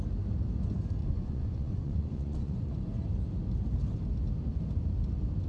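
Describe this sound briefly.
Airliner jet engines at take-off thrust, heard from inside the cabin during the take-off roll: a loud, steady low rumble.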